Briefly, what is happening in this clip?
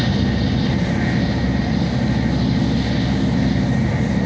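Steady running noise inside a Shinkansen bullet train's passenger cabin: a constant low rumble and hum, with brief faint hissing swells now and then.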